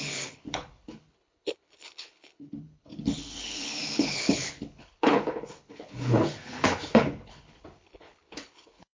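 Cordless drill-driver running twice, each time for about a second, its whine falling in pitch as it drives a screw into the composite chair. Scattered knocks and clicks follow as the plastic chair parts are handled.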